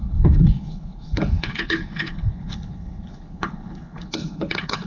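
Irregular metallic clicks and clinks of a wrench working in the engine bay, tightening a newly fitted cooling fan sensor.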